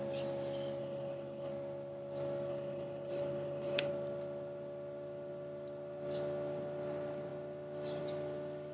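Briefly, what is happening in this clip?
Hobby servo motors of a small robotic arm buzzing and whirring in short high bursts as the joints and gripper move, over a steady hum of several tones.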